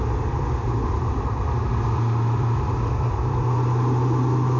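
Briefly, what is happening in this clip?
Vehicle engine running at a steady cruising speed, with road and wind noise.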